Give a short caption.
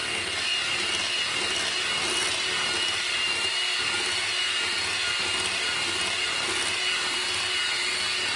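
A short knock.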